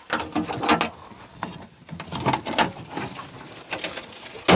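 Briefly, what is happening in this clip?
Aluminium diamond-plate compartment lids on a fire truck body being handled: clicks, knocks and metal rattles.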